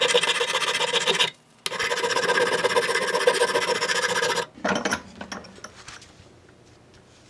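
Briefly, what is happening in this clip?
A small hammer tapping rapidly on a heavy pressed-steel toy truck part against a steel anvil, straightening the metal.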